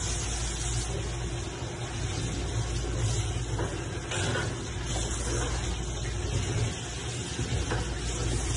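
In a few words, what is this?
water tap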